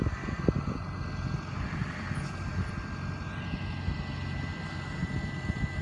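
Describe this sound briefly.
Farm tractor engine running steadily as its front loader with a bale grab handles wrapped round bales.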